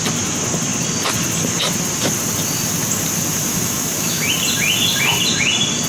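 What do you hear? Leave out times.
Steady high-pitched chorus of crickets, faint.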